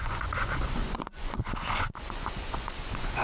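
Irregular knocks and clunks of handling around the snowblower and camera, with a low rumbling underneath.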